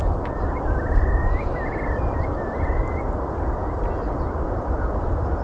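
Steady outdoor wind noise with a low, buffeting rumble, and a few faint, short chirping bird calls during the first half.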